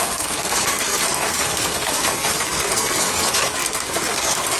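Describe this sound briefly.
Hail and rain falling steadily on a wooden deck and patio furniture: a dense, unbroken mass of tiny ticks and hiss.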